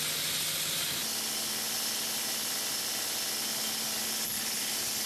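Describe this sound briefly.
Belt grinder starting up.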